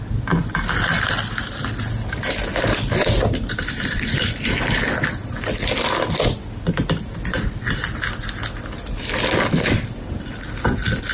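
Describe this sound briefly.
Hands kneading and stretching a large mass of slime loaded with beads, foam balls and sprinkles: irregular crackling and squishing as the slime is folded and pulled.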